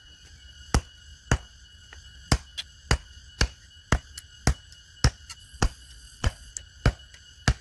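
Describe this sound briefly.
Firewood being chopped into short lengths with a blade.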